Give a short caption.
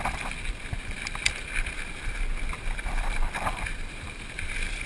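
Mountain bike rolling fast down rocky dirt singletrack: steady wind and tyre noise, with stretches of rapid rattling and clicking and a few sharp knocks from bumps.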